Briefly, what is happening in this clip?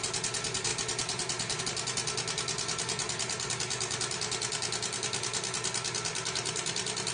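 A 30-watt fiber laser engraving ceramic tile.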